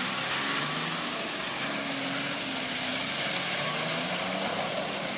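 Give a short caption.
Four-wheel-drive SUV's engine pulling along a muddy track, its note rising and falling, under a loud, steady rushing noise.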